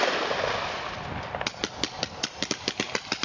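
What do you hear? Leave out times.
Grand Patriot 'Big Kahuna' 168-shot fireworks cake firing.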